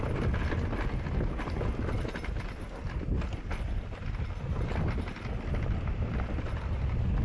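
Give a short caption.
Norco Sight VLT electric mountain bike descending a rough dirt trail: tyres on dirt and a steady run of rattles and clatters from the bike over bumps and rocks, with rumbling wind on the microphone.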